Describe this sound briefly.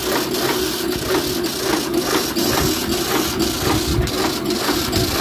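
Fully automatic agarbatti (incense stick) making machine running, feeding bamboo sticks and coating them with incense dough.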